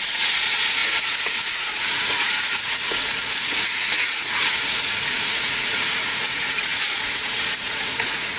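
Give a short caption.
Shrimp, tomato and vegetables sizzling in a stainless steel pot while being stirred, with a wooden spoon knocking against the pot in short runs of clicks.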